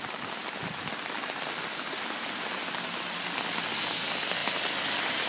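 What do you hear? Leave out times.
Steady rain falling, with scattered drops pattering close by.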